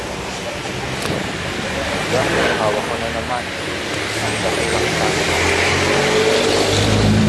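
A motor vehicle's engine on the street, getting louder and rising in pitch over the last few seconds as it comes close, with brief voices earlier.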